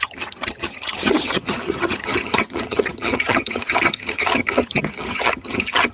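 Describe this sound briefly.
Close-miked eating: crunching bites and chewing of fried chicken, some of it dipped in cheese sauce, with many small sharp crackles.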